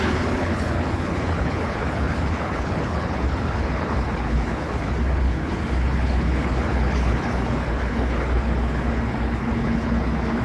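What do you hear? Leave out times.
Steady, loud road traffic passing close by on a busy toll road: a continuous rush of vehicles with shifting low engine hum.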